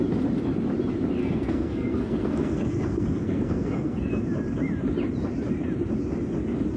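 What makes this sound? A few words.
model train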